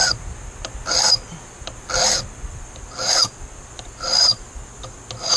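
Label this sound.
file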